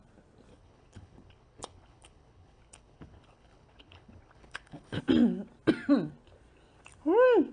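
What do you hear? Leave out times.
A person chewing a hot dog in a soft bun, with scattered small wet mouth clicks.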